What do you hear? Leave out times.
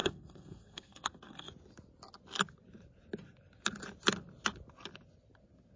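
Latches and lid of a Sheffield Field Box plastic lock box being worked by hand.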